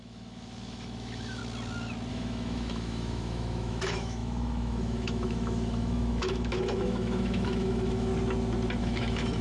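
Kubota U35-4 mini excavator's diesel engine running steadily, fading in at the start. A few sharp knocks come as the bucket works the rocky soil.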